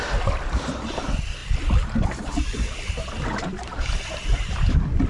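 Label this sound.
wind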